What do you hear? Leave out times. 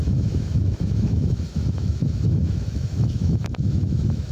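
Heavy wind buffeting the microphone of a moving motorcycle, with the old Honda CB150R's single-cylinder engine and road noise running underneath.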